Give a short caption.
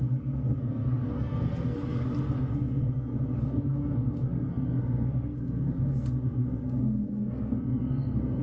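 A loud, steady low rumbling drone with a deep hum, unchanging throughout, with a few faint clicks on top.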